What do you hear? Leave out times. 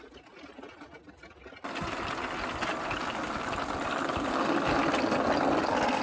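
Small motor of the wooden toy fire truck whirring steadily, its pitch gliding up and down as it speeds up and slows down.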